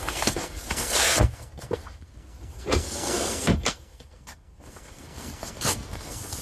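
Motorhome dinette cushions and bench parts being handled: fabric upholstery swishing and rubbing, with a few dull knocks as pieces are set in place.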